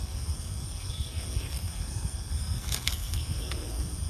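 Outdoor pondside ambience: low wind noise buffeting the microphone under a steady high insect drone, with a couple of faint bird chirps and a brief cluster of clicks about three seconds in.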